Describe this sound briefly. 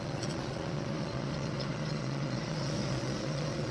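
Lorry engine and road noise while driving, a steady drone with a constant low hum.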